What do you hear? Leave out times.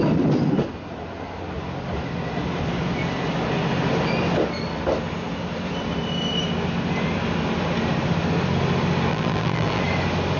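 Passenger coach wheels clattering over jointed rail and switch points, heard from an open rear observation deck.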